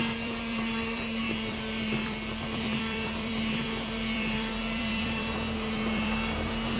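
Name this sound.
hand mixer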